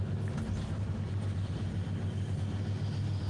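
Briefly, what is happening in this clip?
Komatsu hydraulic excavator's diesel engine running with a steady low drone while its arm and bucket dig and load.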